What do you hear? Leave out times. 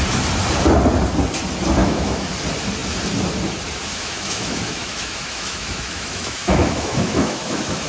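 Thunderstorm: heavy rain pouring steadily.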